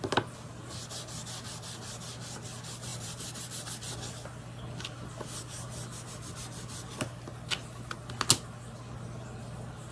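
A cotton pad rubbed quickly back and forth over a metal nail-stamping plate, giving a scratchy swishing of several strokes a second. A few light clacks come as plates are handled on the silicone mat, one near the start and a cluster near the end.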